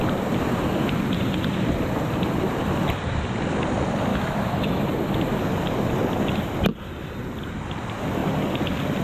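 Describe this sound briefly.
Creek whitewater rushing loudly right at a kayak's bow-mounted camera, with many small ticks of water drops hitting the camera housing.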